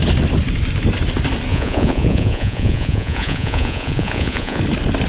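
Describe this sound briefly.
Wind rushing over the microphone as a mountain bike rolls downhill on a dirt trail covered in dry leaves, with the tyres on leaves and dirt and the bike rattling over the bumps.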